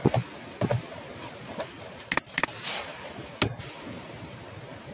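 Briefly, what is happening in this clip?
Typing on a computer keyboard.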